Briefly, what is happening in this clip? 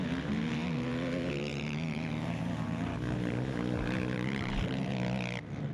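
Racing quad (ATV) engine revving hard, its pitch climbing and dropping with the throttle as it powers around the dirt track.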